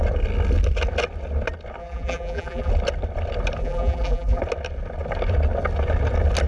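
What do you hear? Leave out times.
Wind buffeting the microphone and tyre noise as a cyclocross bike rides over grass and mud, with scattered clicks and knocks of the bike rattling over bumps.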